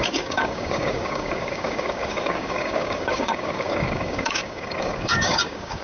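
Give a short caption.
Metal ladle stirring fish soup in an aluminium pot, clinking sharply against the pot several times at irregular intervals.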